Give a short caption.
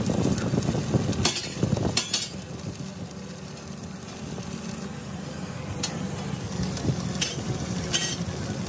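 Metal fabrication sounds: scattered clanks and clinks of steel being handled and struck, over busy, crackling workshop noise.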